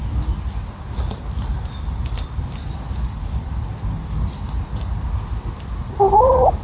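A Light Sussex hen gives one short, wavering call about six seconds in, over faint scuffling of soil and leaves as she dust-bathes.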